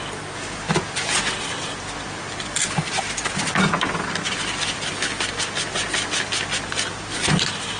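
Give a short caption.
Light clicks and knocks of plastic and metal parts of a BMW auxiliary coolant pump and heater valve being handled and fitted together.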